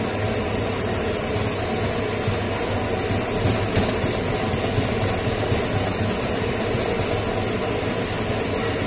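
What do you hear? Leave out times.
Steady mechanical drone, a low hum under an even hiss, with a few faint clicks.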